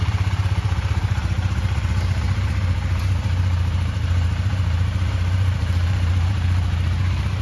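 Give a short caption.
KTM 390 Duke's single-cylinder engine catching at once on the starter and idling steadily through its stock exhaust.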